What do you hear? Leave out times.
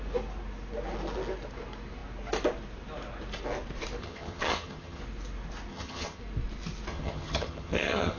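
A cardboard trading-card box being opened and its foil-wrapped card packs handled and stacked on a table. Irregular rustles, crinkles and short taps.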